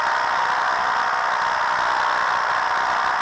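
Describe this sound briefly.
Paramotor's two-stroke engine and propeller running steadily in flight: a loud, constant drone.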